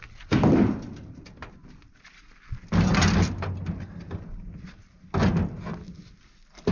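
Large rocks knocking against each other and the steel bed of a pickup truck as they are lifted and set down on the load: four heavy thuds, the second and last longer and rattling on for most of a second.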